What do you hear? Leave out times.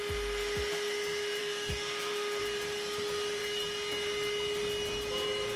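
Corded handheld car vacuum cleaner running with a steady high whine as its nozzle sucks dirt and debris off the carpet.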